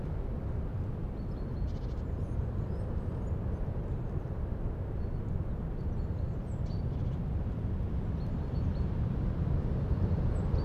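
Strong, gusty wind rushing through the bare branches of an old birch tree, with brief high bird chirps scattered throughout.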